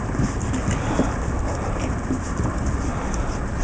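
Young Shiba Inu puppies scrambling around close to the microphone on wooden deck boards: irregular light taps and rustling.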